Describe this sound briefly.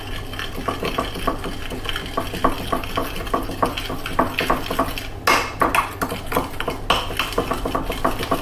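A metal spoon stirring a thick, sticky marinade in a ceramic baking dish, scraping and clinking against the bottom and sides over and over, with a few sharper knocks.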